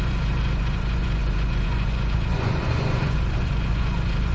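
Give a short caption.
Boat engine running steadily at low revs, a constant deep hum that hardly changes.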